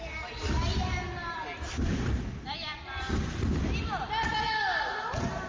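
Three heavy, deep thuds about a second and a half apart: a gymnast bouncing on a trampoline and landing on thick gymnastics mats, with girls' voices calling out over them.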